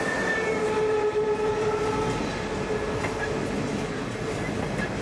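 Freight train rolling by: a steady rumble and clatter of wheels on rail, with a held tone dying away in the first half.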